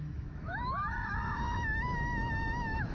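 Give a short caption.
Riders screaming and laughing aboard a Slingshot reverse-bungee ride as it flings them into the air.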